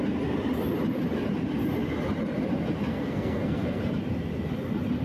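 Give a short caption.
Container wagons of a long intermodal freight train rolling past close by: a loud, steady noise of steel wheels running on the rails.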